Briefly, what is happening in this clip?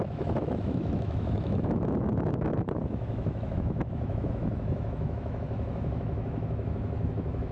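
Boat engine running with a steady drone, heard from on board.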